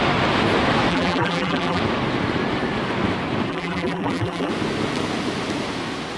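Fireworks display heard as a dense, continuous rushing noise that dies away steadily over the last few seconds as the bursts end.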